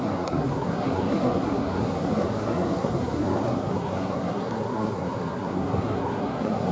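Sea surf washing steadily against the rocks and sea wall, with some wind on the microphone.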